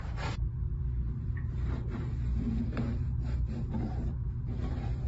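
A cloth rubbing over the wet skin of a carved pumpkin as it is wiped dry, with a few light knocks and scrapes as the pumpkin is handled, over a steady low hum.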